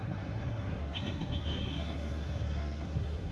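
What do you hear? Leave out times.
Road traffic: a motor vehicle passes with its engine running.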